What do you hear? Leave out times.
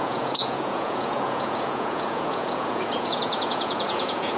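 Wild birds chirping and calling in short, scattered notes over a light outdoor background.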